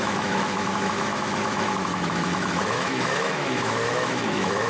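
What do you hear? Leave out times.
Suzuki GT185's air-cooled two-stroke twin engine running, back to life after more than twenty years abandoned. It holds a steady idle.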